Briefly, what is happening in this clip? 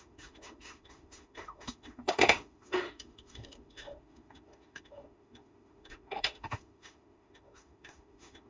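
Light clicks and ticking from the plastic case halves and circuit board of an electric blanket controller being handled for soldering.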